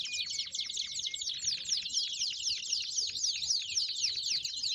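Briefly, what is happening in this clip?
Several domestic canaries singing at once: a dense, unbroken chorus of fast high-pitched trills and rolling phrases, with the odd short held whistle.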